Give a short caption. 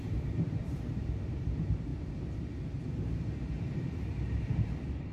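Interior running noise of a Taiwan Railways EMU900 electric multiple unit under way.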